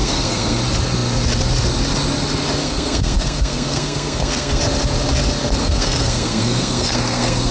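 Semi truck's engine running, heard from inside the cab as a steady low hum that dips and resumes, with scattered clicks and knocks and a few brief squeaks, near the start and again near the end.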